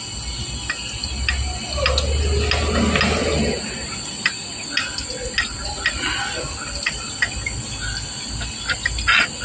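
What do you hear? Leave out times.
Scattered sharp clicks and light metal knocks from steel parts being handled and fitted together: an air breaker hammer piston and its housing in a lathe chuck.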